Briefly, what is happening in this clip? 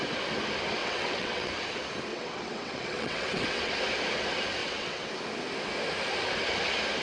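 NMBS class 28 (Bombardier TRAXX) electric locomotive pulling away.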